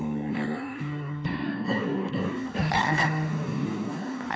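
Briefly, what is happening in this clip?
Water frog calling.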